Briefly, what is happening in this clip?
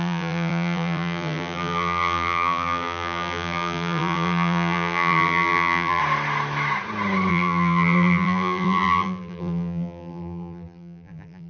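Toyota Tacoma pickup doing a burnout.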